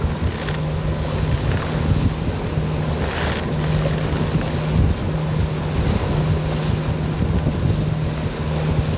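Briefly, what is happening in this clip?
Wind buffeting the microphone over the wash of the sea, with a few stronger gusts. Underneath runs a low steady hum with short breaks.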